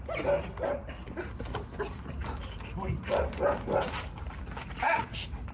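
A dog barking in short separate barks during protection training: two soft barks in the first second, a quick run of four about three to four seconds in, and a louder bark near five seconds.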